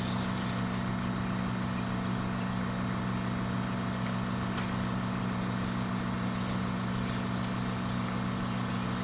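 Lelit Bianca espresso machine's rotary pump humming steadily while it pushes water through the coffee puck during a shot, with an even hiss above it.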